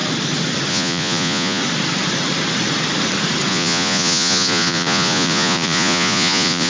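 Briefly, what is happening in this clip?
Steady outdoor background noise, a low rumble like distant traffic or wind.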